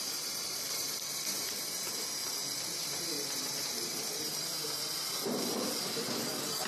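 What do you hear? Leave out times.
Gas brazing torch flame hissing steadily as it heats a copper tube joint on a refrigerator's compressor.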